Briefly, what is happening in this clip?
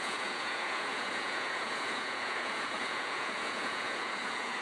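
Amtrak Northeast Regional train's Amfleet passenger coaches passing close at speed.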